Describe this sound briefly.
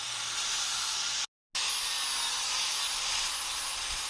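Handheld angle grinder with an abrasive disc running under load against a leaf-spring steel knife blade: a steady high-pitched grinding hiss over the motor's whine.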